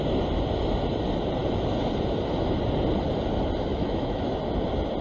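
Heavy surf breaking and washing over sea rocks: a steady rush of white water with no distinct hits.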